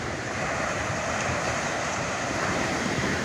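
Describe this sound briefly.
Small waves breaking and washing up a sandy beach, with wind buffeting the microphone.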